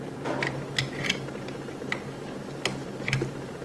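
Small scattered clicks and taps of 3D-printed plastic parts being handled: a plastic gear knocking against the shaft and plastic transmission housing as it is fitted. The clicks come irregularly, about seven of them, over a faint steady hum.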